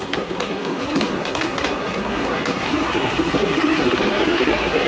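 OO gauge model locomotive running along the layout track: a steady small-motor whirr with clicks from the wheels over the rail, growing louder as the train comes past.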